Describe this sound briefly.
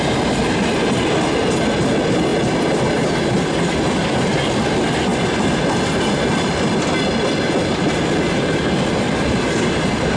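Open-top freight wagons of a long freight train rolling past at close range: a steady, unbroken din of wheels running on the rails.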